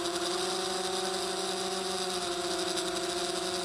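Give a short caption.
Emax Nighthawk 250 quadcopter's brushless motors and propellers whining, heard from its onboard camera.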